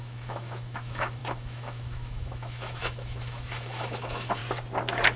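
Sheets of paper being handled and shuffled: a series of short, soft rustles that grow busier near the end, over a faint steady low hum.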